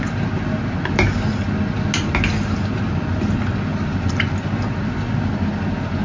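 Wooden spatula stirring chunks of potato, carrot and onion in water in an enamelled cast-iron pot: soft sloshing of the liquid with a few light knocks of the spatula against the pot or vegetables, the sharpest about two seconds in.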